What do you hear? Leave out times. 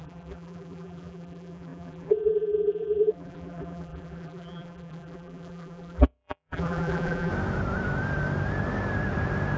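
Phone ringback tone heard through a Bluetooth helmet intercom.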